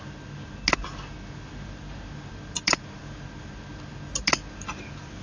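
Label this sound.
computer mouse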